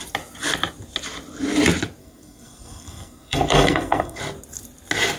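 Metal fork scraping and tapping against a plastic Nordic Ware microwave omelet maker as a cheese-topped omelet is pried loose from it, in scattered scrapes and clicks, with a louder knock and clatter about three and a half seconds in.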